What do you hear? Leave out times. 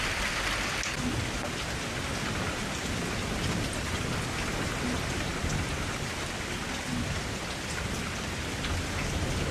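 Steady rain hissing.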